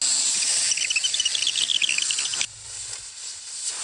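Compressed air from an IPA Air Comb multi-port 90° blow gun hissing loudly as it blasts through a tube-style air filter from the inside, blowing the dust out. The blast starts just after the beginning, and a little past halfway it drops abruptly to a quieter, steady hiss.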